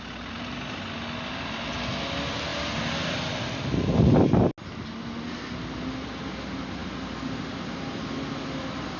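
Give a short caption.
Articulated city buses' engines running as they pull away and drive off, the engine note rising and falling through the gears.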